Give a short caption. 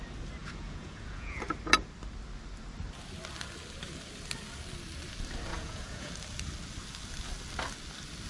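Wood fire crackling in a fire pit.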